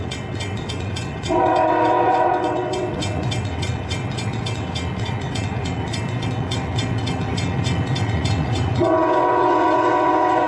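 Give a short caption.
Railroad crossing bells ringing rapidly while an approaching Union Pacific locomotive sounds its multi-tone air horn for the grade crossing.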